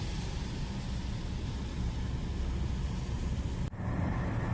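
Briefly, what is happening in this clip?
Steady road noise inside a moving car on a wet road: tyre and engine noise with a low hum.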